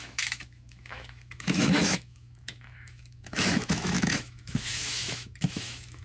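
Utility knife slitting the packing tape along a cardboard box's seam, in a series of separate tearing strokes, the loudest about one and a half seconds in.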